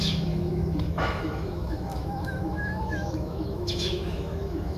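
Cats chewing grilled dried fish, with a few short noisy crunches, while birds chirp and coo in the background over a low steady hum.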